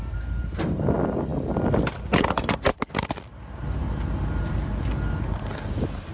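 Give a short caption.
A truck or heavy-machine engine running.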